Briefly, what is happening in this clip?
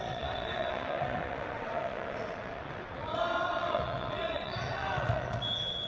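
Indoor volleyball game in an echoing gym: players shouting and cheering as a rally ends.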